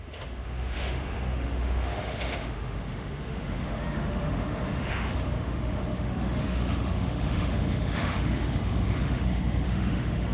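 Diesel construction machinery at a road works running with a steady low rumble, with several short, sharp noises scattered through.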